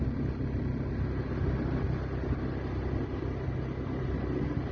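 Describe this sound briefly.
Small motorbike engine running steadily while riding along a concrete road, with wind and road noise on the microphone.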